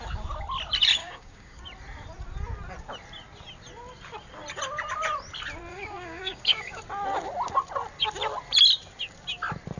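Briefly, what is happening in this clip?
A flock of mixed Aseel and Misri hens clucking while pecking at scattered feed, with short calls and sharp ticks coming in loose clusters.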